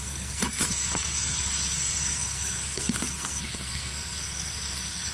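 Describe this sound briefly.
Steady high-pitched insect drone, like cicadas or crickets, over a low steady hum.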